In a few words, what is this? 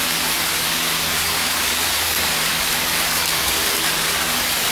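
rain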